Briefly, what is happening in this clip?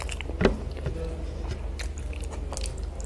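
A person chewing mouthfuls of pav bhaji, soft bread rolls and vegetable mash, with wet mouth sounds and a few sharp clicks.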